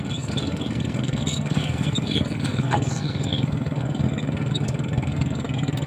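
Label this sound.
boat engine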